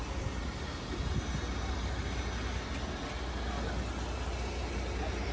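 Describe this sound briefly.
Peterbilt semi-truck's diesel engine running with a steady low rumble as it slowly pulls an empty step-deck trailer past.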